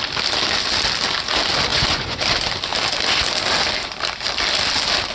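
Clear plastic bag crinkling and rustling as a stack of fabric samples is pushed back into it, a steady run of small crackles.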